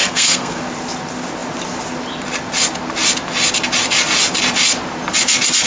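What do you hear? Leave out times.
Soft pastel stick scraping across toothy paper in spells of short strokes.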